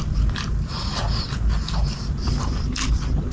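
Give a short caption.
A man chewing a mouthful of chicken biryani by hand, close to the microphone: many small wet clicks and smacks of the mouth, with his fingers working through the rice on the plate.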